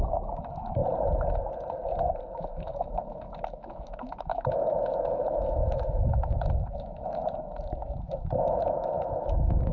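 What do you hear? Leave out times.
Muffled underwater water noise around a snorkelling swimmer, heard from below the surface through a waterproof housing.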